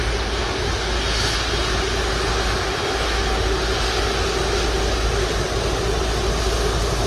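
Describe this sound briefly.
Boeing 777-300 jet engines running at low thrust as the airliner taxis slowly.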